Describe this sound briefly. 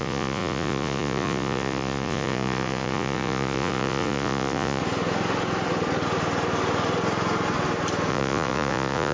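Small engine of a walk-behind motorised orchard transport cart running steadily.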